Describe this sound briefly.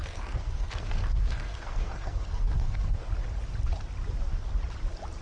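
Lake water lapping and trickling at the shore, with many small irregular splashes, under a heavy fluctuating rumble of wind on the microphone. A faint steady hum comes and goes in the background.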